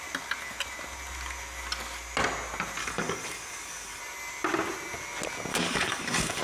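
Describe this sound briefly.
Scattered knocks and clicks of body-kit parts being handled and fitted against a bumper.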